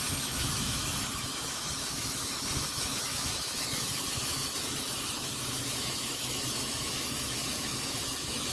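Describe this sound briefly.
Car engine idling steadily under the open hood.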